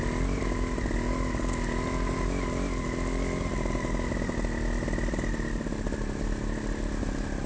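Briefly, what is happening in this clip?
Trials motorcycle engine running at low revs, its pitch wavering up and down with the throttle.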